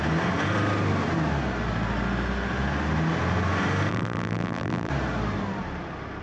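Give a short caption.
2011 Nissan D40 Navara's 2.5-litre four-cylinder turbo-diesel running, heard from inside the cab.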